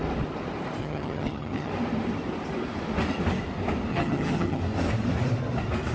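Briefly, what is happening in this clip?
JR West 205 series 1000 electric commuter train running on the line with a steady rumble.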